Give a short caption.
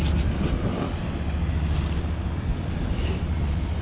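Wind buffeting the microphone as a steady low rumble while the parasail is towed through the air.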